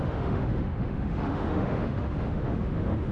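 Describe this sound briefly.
Wind rushing over the microphone during a downhill ski run.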